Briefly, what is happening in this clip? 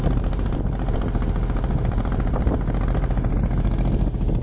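A vehicle driving: a steady low engine and road rumble with a fast, even throb.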